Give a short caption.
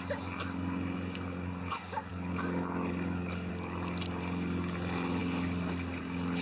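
A steady low mechanical hum, like a motor running, underneath crinkling and rustling of food packaging being handled.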